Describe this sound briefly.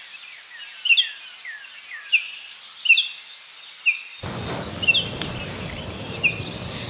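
Several birds chirping in short, repeated calls and quick sweeping notes over a steady high-pitched drone of insects.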